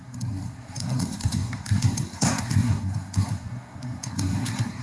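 Typing on a computer keyboard: scattered keystroke clicks, one sharper click about two and a half seconds in, over a low, uneven background rumble.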